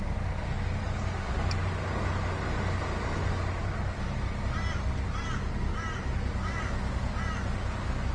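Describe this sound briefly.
Kenworth truck's diesel engine idling steadily, heard from inside the cab while the truck sits stopped in traffic.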